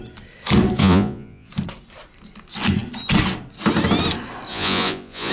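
Cordless drill-driver working a screw in the bottom panel of a washing machine, run in about six short trigger bursts, its motor whine rising and falling with each. The screw is stubborn and the driver bit is worn.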